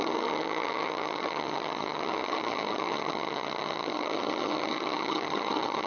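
Electric motor spinning up the cardboard fan blades of a homemade jet-engine model: a steady, engine-like whirring hum that grows slightly louder as the blades speed up.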